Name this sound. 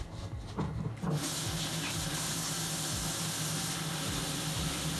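faucet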